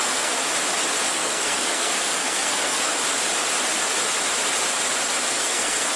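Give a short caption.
Steady, even hiss with a faint high-pitched whine running through it, the background noise of an old film's soundtrack, with no machine rhythm in it.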